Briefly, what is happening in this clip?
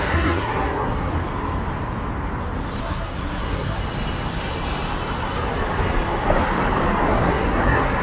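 Downtown street traffic: cars and heavier vehicles passing.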